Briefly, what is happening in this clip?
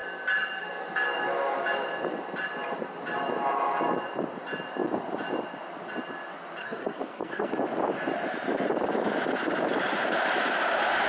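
Amtrak passenger train led by an ACS-64 electric locomotive rushing through a station at speed.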